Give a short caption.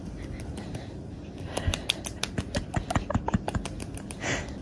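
A soft rustle.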